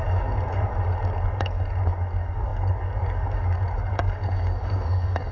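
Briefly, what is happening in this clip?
Bicycle riding along a paved path heard from a handlebar-mounted camera: a steady low wind rumble on the microphone with tyre and road noise, broken by scattered sharp clicks and knocks.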